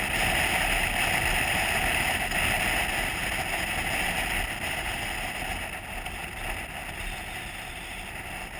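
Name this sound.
motorcycle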